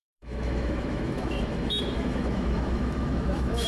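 Steady low engine-like hum under a busy background, with two short high-pitched toots, one about halfway through and one near the end.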